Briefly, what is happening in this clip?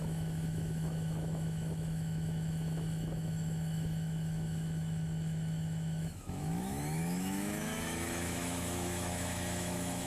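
Propeller engine of a glider tow plane running steadily.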